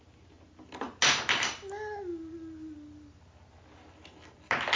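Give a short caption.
Toy blocks knocked and set down on a wooden tabletop.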